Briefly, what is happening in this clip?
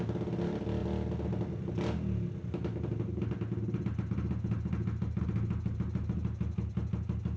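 Suzuki GD110's single-cylinder four-stroke engine idling on a newly fitted Mikuni PWK 28 mm flatslide carburetor while its air screw is adjusted.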